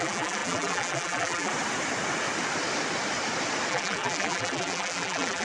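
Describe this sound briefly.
Steady rush of flowing stream water over rocks.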